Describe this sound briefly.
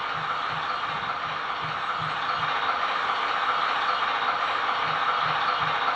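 Diesel engine sound from the factory sound decoder of a Roco H0-scale model of the ČSD T752 locomotive, played through its small onboard speaker.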